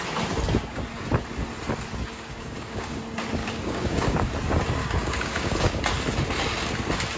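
Mack rear-loader garbage truck with a Leach packer body running steadily, with irregular sharp cracks and knocks as demolition wood is crushed in the hopper.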